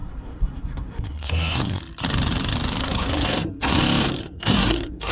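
Milwaukee Fuel cordless impact wrench hammering a shock-absorber mounting bolt tight in five bursts, starting about one and a half seconds in, the second burst the longest.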